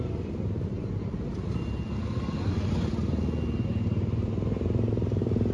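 Road traffic: motorcycle and car engines running past, with a motorcycle growing louder near the end as it passes close by.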